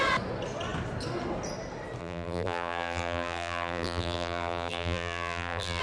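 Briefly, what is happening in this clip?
Game sound in a gymnasium: a basketball bouncing on the court amid players' and spectators' voices and shouts, echoing in the hall.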